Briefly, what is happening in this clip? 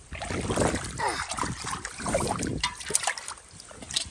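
Irregular splashing and sloshing of water in a metal pot as a hand puts a caught fish into it, with short knocks and wet slaps.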